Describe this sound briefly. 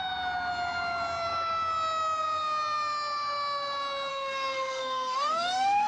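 Several fire department sirens sound together as the emergency vehicles pass.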